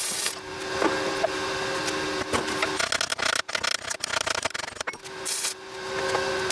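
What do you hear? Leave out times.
Stick-welding arc crackling and spattering on steel.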